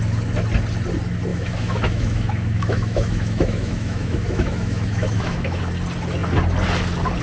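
Boat's outboard motor idling as a steady low hum, with water lapping and splashing against the fibreglass hull and small knocks of fishing gear.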